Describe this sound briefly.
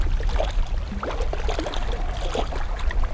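Wind rumbling steadily on the microphone, with choppy lake water lapping and splashing against shoreline rocks.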